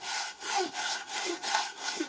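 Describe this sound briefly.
Traditional Chinese wooden frame saw with a steel blade sawing through a very hard, dense hardwood in steady, even back-and-forth strokes. The blade makes slow headway, the sign of wood too hard for it to cut easily.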